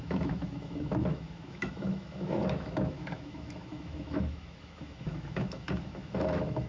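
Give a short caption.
Glass jar knocking and clinking against a pan of boiling water as it is turned with metal tongs to sterilize it.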